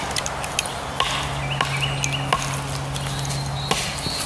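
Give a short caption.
Sharp wooden knocks as a branch used as a baton strikes the spine of a Ka-Bar Becker BK2 knife, driving its thick 1095 high-carbon steel blade into an upright log.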